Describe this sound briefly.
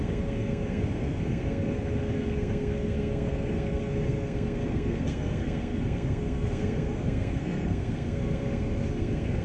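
Heavy diesel truck engine running steadily with a steady whine over the rumble.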